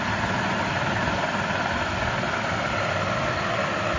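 A steady mechanical drone with a hiss.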